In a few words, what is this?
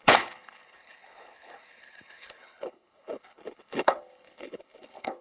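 revolver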